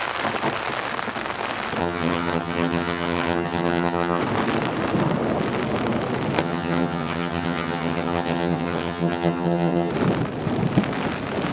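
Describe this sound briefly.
Steady heavy rain, with drops striking an umbrella held just over the recorder.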